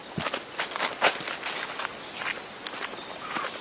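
Footsteps through dry leaf litter and twigs on a forest floor: irregular short rustling steps, busiest in the first couple of seconds.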